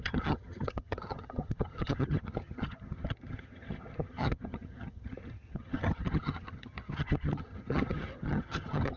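Irregular scraping, rustling and knocking right at the microphone: the camera is rubbing and bumping against a knit glove and a wooden post.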